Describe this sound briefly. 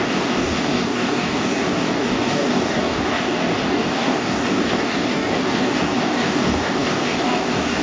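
A pair of EMD 567 two-stroke diesel engines in streamlined EMD cab-unit locomotives idling steadily and evenly.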